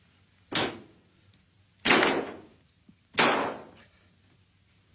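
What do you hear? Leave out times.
A cat meowing over and over, about a dozen separate meows, some short and some drawn out, with pauses between them.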